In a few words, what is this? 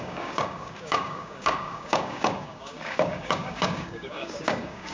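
hammer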